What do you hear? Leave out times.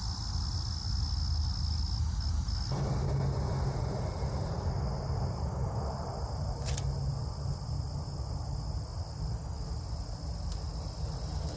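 Steady, high-pitched chorus of insects, over a low background rumble.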